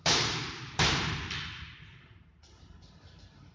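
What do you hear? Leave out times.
Training sticks striking punching bags.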